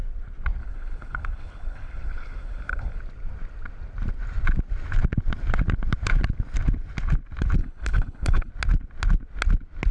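Water sloshing and rumbling against a camera strapped to a swimming Black Labrador's back, then, from about four seconds in, a quick, even run of thuds as the dog's strides jolt the camera while it runs out of the surf onto the sand.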